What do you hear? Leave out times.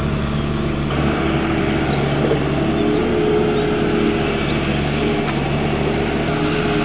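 Diesel engine of a single-drum smooth-drum road roller running steadily as the machine drives over compacted soil.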